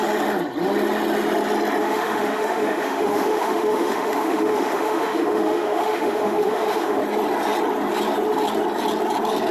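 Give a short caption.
Bella hand-held stick blender running steadily.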